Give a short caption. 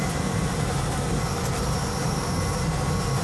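Steady low hum with a faint even hiss over it, with no distinct strokes or knocks.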